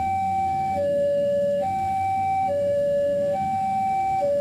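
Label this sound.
crossing signal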